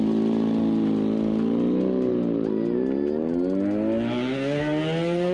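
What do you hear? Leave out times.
Motorcycle engine revved hard during a burnout, its pitch rising and falling.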